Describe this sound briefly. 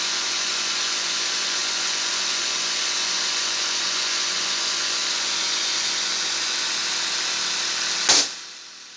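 Three small air compressors running together steadily: a 12-volt car tyre inflator, a nebulizer compressor and a vacuum sealer's mini pump, each blowing up a party balloon.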